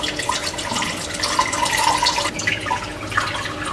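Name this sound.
pouring water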